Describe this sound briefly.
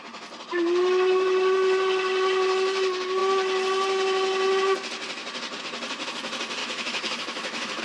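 Class 498.1 'Albatros' steam locomotive approaching with its train. Its running noise grows steadily louder throughout.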